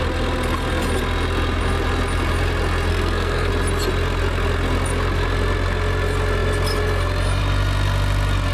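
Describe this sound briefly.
Small Mitsubishi crawler bulldozer's diesel engine running steadily as the dozer pushes rubble.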